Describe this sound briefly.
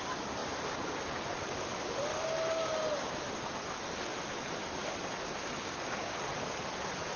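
Waterfall pouring into a bathing pool, a steady rush of falling water.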